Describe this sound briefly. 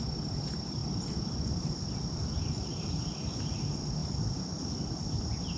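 An insect trilling steadily on one high pitch, over a low rumble of outdoor noise.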